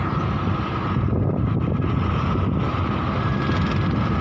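Steady rumble of a vehicle on the move, with wind buffeting the microphone.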